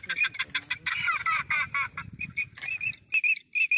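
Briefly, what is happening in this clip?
Ducks calling: a busy run of overlapping squawking calls.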